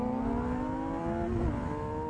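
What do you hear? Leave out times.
2006 Suzuki GSX-R inline-four with a Yoshimura exhaust, accelerating hard out of a corner.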